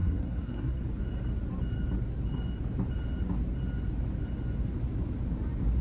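Car driving, heard from inside the cabin: a steady low road and engine rumble, with a faint high beep repeating about twice a second.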